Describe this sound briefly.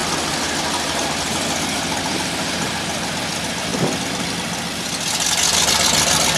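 1959 International R-185 truck's engine running as the truck pulls away and drives slowly off.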